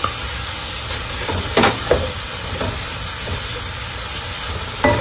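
Shrimp, bell peppers and shredded carrots sizzling on high heat in a wok as they are stirred with a wooden spoon. The spoon knocks sharply against the wok a few times, loudest just under two seconds in and again near the end.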